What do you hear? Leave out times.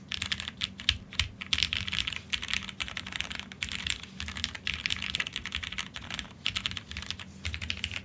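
Keystrokes on a Wind Studio Wind65 custom 65% mechanical keyboard.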